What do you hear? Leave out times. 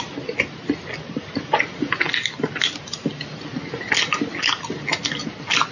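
Eating sounds: chewing mixed with irregular sharp clicks and scrapes of a plastic fork and knife cutting a tart on a wooden serving board.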